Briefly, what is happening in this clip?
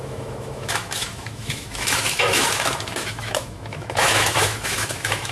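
Parchment baking paper and aluminium foil rustling and crinkling in irregular bursts as a baked tart is handled on them.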